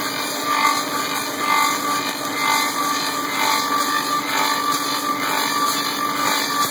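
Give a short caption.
Klotz copying lathe turning an axe handle: its motor and cutter head run steadily, shaving the wooden blank in a continuous rough cutting noise over a constant low hum.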